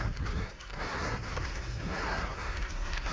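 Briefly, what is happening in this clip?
Downhill mountain bike ridden at race speed over rough ground: wind buffeting the microphone.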